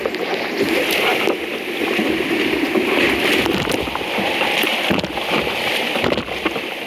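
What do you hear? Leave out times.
River water rushing and splashing around a sit-on-top kayak running whitewater, picked up by a camera on the bow.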